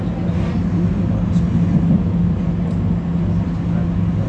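Interior running noise of a Z 50000 electric multiple unit under way: a steady low hum over the rumble of the wheels on the track, with a few faint clicks.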